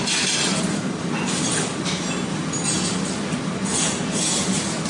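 Graphite pencil scratching across textured watercolour paper in several short strokes, over a steady low café hum.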